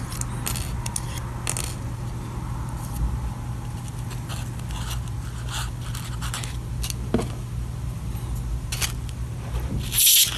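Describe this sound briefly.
Small handling noises of paper strips and pins on a styrofoam board.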